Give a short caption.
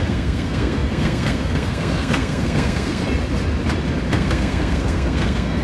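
Freight cars of a mixed train rolling past over a grade crossing, a steady rumble and rattle of steel wheels on rail.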